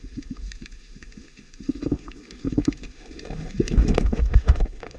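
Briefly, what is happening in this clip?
Muffled underwater water noise picked up by a submerged camera.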